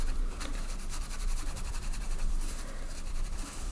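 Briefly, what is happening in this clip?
Watercolour brush scrubbing and dabbing wet paint into a swatch on cold-pressed cotton watercolour paper: a soft, uneven scratchy rustle that swells and fades with the strokes.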